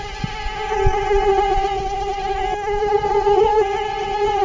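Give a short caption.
Mosquito in flight, its wingbeat making a steady whine with a slightly wavering pitch.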